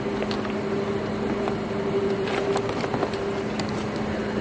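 A steady low electrical-sounding hum with a second, higher hum tone above it, and faint scattered clicks and rustles.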